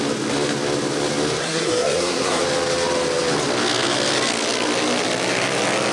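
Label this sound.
speedway motorcycle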